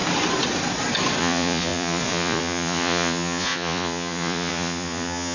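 HIGHTEX 7204-370DP heavy-duty post-bed double-needle lockstitch sewing machine running, stitching thick thread through leather: a steady mechanical whirr with faint regular clicks over a constant hiss.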